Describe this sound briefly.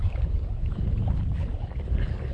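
Strong gusty wind buffeting the microphone: a heavy rumble that swells and eases.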